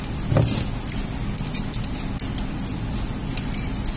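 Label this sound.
pliers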